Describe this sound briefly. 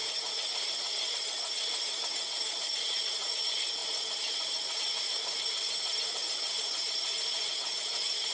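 Myford ML7 lathe turning a large flywheel casting on its faceplate, the tool cutting metal with a loud, steady, high-pitched scraping hiss.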